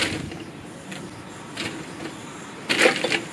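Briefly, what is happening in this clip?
Irregular knocks, snaps and rustles of dry sticks and plant stems being handled and dropped.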